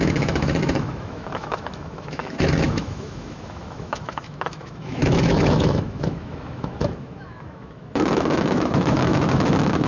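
Fireworks display: loud stretches of rapid bangs and crackling, at the start, briefly about two and a half and five and a half seconds in, and a longer barrage from about seven and a half seconds in, with scattered pops between.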